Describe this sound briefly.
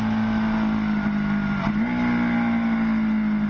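Ducati 1098S sportbike's L-twin engine heard on board at speed, its note rising and falling through the bends.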